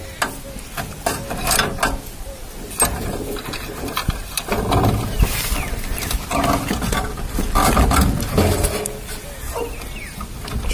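Screwdriver and wires being worked at the terminal screws of a motor starter's auto switch: irregular small clicks, scrapes and rustles of handling as the wires are fitted and tightened.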